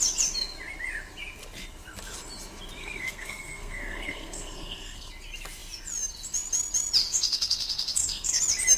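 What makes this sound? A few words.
songbird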